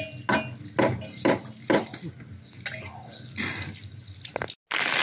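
Four sharp knocks about half a second apart, then a fainter one near the end.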